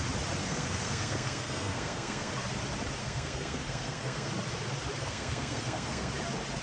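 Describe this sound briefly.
Rapids-ride raft riding up its conveyor lift hill: a steady low rumble from the lift under a constant hiss of water spray and running water.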